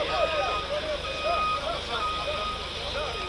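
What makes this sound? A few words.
reversing beeper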